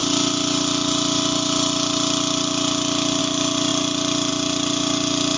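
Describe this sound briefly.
A 5000-watt GB5000 portable generator's engine running steadily while powering the house through its twist-lock outlet.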